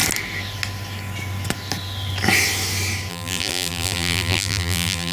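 Camera handling noise as the camera is moved in close and refocused: scattered light clicks and knocks and a brief rustle, over a steady low hum.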